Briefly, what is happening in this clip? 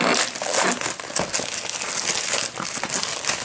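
Clear plastic shrink wrap being torn and peeled off a cardboard trading-card box, crinkling irregularly.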